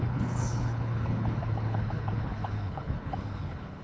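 BMW S1000R inline-four engine running at a steady cruise, mixed with wind noise on the helmet camera's microphone. The engine note fades about three seconds in and the sound grows quieter toward the end.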